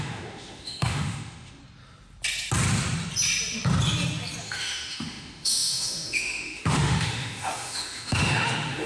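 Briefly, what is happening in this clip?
Volleyball rally.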